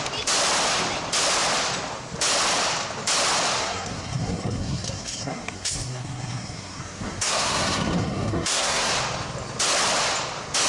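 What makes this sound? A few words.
handgun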